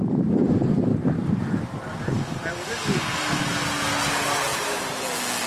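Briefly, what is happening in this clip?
Engine and propeller of a 70-inch Slick radio-controlled aerobatic model airplane flying overhead.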